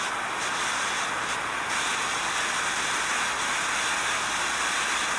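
Jet lighter flame burning with a steady hiss.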